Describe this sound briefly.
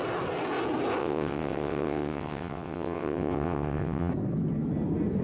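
Mitsubishi F-2 fighter's single F110 turbofan running on afterburner as the jet pulls up steeply.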